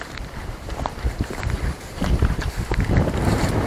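Footsteps on a dirt path, with irregular light scuffs and a low wind rumble on the microphone. The steps grow denser about halfway through.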